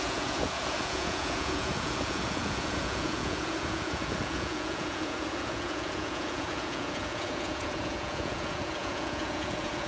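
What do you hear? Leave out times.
Engine of the farm machine turning a manure compost windrow, running steadily without letting up, with a few short knocks.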